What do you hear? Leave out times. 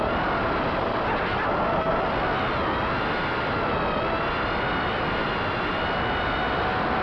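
FPV quadcopter's motors and propellers whining in flight, picked up by the onboard camera. The pitch wavers up and down with throttle over a steady rush of prop wash and wind.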